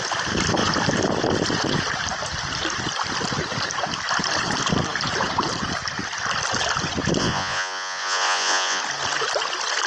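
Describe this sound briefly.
Shallow river running over riffles, with the sloshing of a person wading knee-deep in rubber waders.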